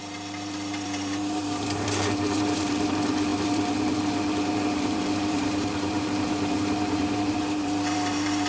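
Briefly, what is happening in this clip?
Myford ML7 lathe running free, driven by its half-horsepower Crompton electric motor.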